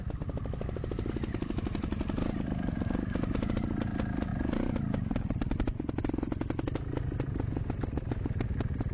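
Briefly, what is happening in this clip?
Trials motorcycle engine idling steadily close by, its firing pulses even throughout.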